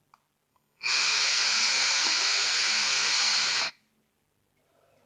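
Steady airy hiss of a three-second draw through a Geekvape Ammit 25 single-coil rebuildable tank atomizer, air rushing through its slightly restrictive airflow slots, cutting off sharply at the end of the pull.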